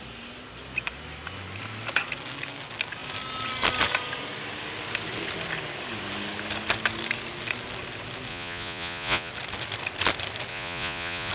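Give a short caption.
Ride noise from a camera on a moving bicycle: tyres rolling over a paving-block and asphalt path.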